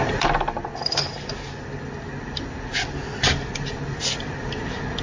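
Irregular clicks and metallic clinks from a small screwdriver and a metal pry tool working the plastic housing of a small LCD control display as it is taken apart; the sharpest click comes a little past halfway. A steady low hum runs underneath.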